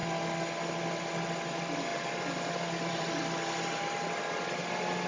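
Steady hum with road noise inside a car's cabin while driving at an even speed.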